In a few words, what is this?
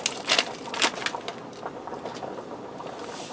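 seasoning packet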